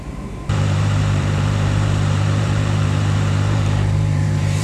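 Hot air rework gun switched on about a second in, blowing steadily with a low hum under the rush of air, heating off the shorted capacitor on the SSD's circuit board.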